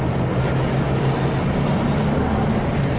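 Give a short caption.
A bus's engine running under way, a steady drone with road noise, heard from inside the cabin.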